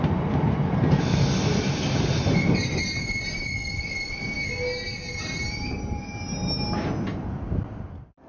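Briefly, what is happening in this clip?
A loaded train of freight hopper wagons rolls past.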